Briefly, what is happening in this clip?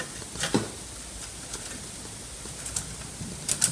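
A kitten pawing and scrabbling in a wicker basket of toys and cloth.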